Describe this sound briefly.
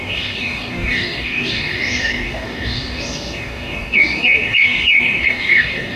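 Birds chirping and singing in high, quick notes.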